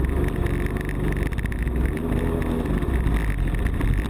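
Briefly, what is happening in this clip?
40cc CRRC two-stroke gasoline engine of a giant-scale RC airplane running steadily, heard up close from a camera mounted right beside it on the airframe.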